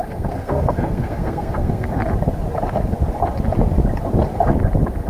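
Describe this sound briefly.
Wind buffeting the microphone of a bow-mounted camera on a small motorboat moving slowly, an uneven low rumble with no clear engine note.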